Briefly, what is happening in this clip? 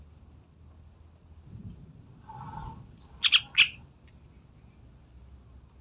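Yellow-vented bulbul calling.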